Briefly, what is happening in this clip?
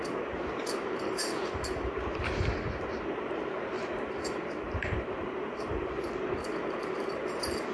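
Steady background hum with scattered faint clicks and a few low thumps.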